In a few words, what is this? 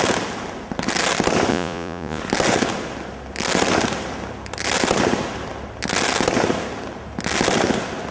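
firework cake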